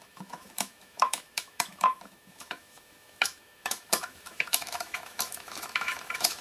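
Scattered light metallic clicks and taps, irregularly spaced, from an Allen key and small screws being worked while the Allen screws holding a circuit board are undone.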